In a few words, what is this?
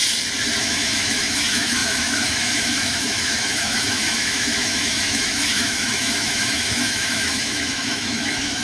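frying oil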